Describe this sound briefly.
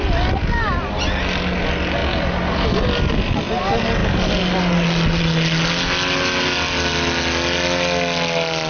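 Radio-controlled model airplane engine buzzing in flight.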